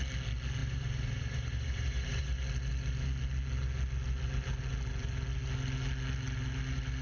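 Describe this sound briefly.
Pitts Muscle Biplane's piston engine running steadily at power, heard from a camera mounted on the aircraft, with steady wind rush over the airframe.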